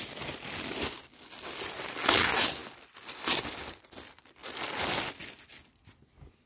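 Clear plastic packaging bag crinkling in irregular bursts as it is handled and a T-shirt is pulled out of it, loudest about two seconds in. The crinkling dies away about five and a half seconds in.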